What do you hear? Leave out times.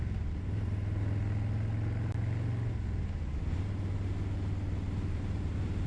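Exhaust note of a Harley-Davidson Low Rider S's Milwaukee-Eight V-twin through a 2-into-1 stealth exhaust.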